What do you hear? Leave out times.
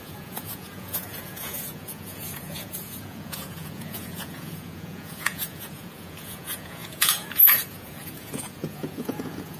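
Handheld paper punch snapping as it punches small shapes out of white paper.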